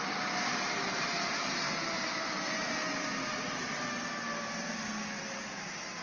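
London Air Ambulance MD 902 Explorer helicopter on the ground, its twin turbines whining over a steady rotor whoosh. The whine slides slowly down in pitch and the whole sound eases off, as the engines wind down after landing.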